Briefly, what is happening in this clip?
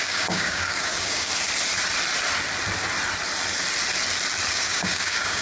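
Noodles and vegetables sizzling in a hot oiled pan as they are tossed and stirred with a wooden spatula, with three sharp knocks of the spatula against the pan.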